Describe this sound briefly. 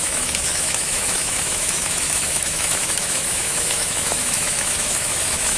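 Light rain falling on swamp grass and a small pond: an even hiss with scattered tapping drops, over a steady high-pitched drone.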